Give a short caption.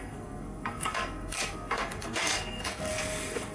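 Harrison semi-automatic circular sock knitting machine being hand-cranked through the heel, its needles and cams clicking irregularly, about a dozen sharp clicks, with a few short metallic rings between them.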